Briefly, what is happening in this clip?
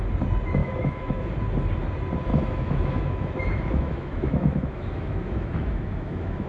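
R142A subway train running through a tunnel, heard from inside the car: a steady rumble of wheels on rail with irregular knocks from the track. Under it runs a faint steady whine, and a few brief high squeaks come and go.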